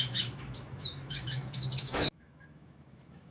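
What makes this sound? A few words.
blender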